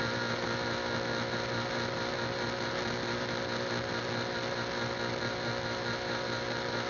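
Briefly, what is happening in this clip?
Motorcycle engine running steadily at highway speed.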